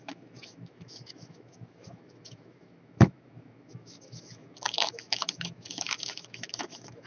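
Gloved hands handling trading cards and their plastic packaging: light scattered clicks and scrapes, a single sharp knock about three seconds in, then a run of crackly rustling from about five to seven and a half seconds.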